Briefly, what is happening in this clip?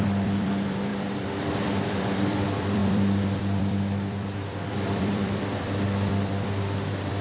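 Heavy factory machinery running: a loud, steady drone with a strong low hum and a ladder of higher tones over a rushing noise.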